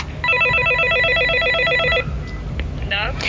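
Apartment-building door intercom (domofon) being dialled: a short keypad beep as a button is pressed, then the warbling calling signal for about two seconds. It stops with a click, and a brief voice follows near the end.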